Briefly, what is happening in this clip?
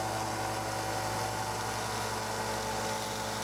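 Small benchtop bandsaw running steadily with a low motor hum, its blade hissing as it cuts a small wooden block round on a centre pivot pin.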